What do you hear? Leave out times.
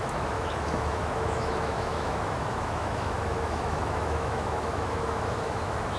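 Outdoor ambience.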